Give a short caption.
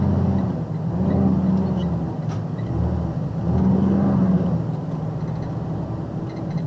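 A box truck's engine running inside the cab while driving, with road noise.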